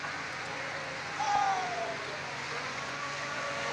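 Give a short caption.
Fishing boat engine running steadily under a constant rush of churning, splashing sea water.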